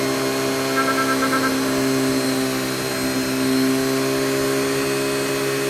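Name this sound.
rotary tool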